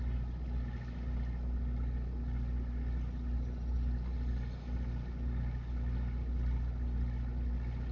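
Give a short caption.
Generator running on a moored houseboat: a steady, unchanging engine hum.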